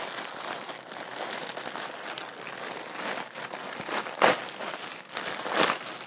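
Clear plastic bag crinkling and rustling as it is handled and pulled open, with two sharper, louder crackles in the second half.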